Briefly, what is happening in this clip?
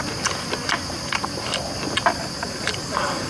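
Close-up eating sounds of a man chewing boiled chicken leg: a stream of wet smacking clicks.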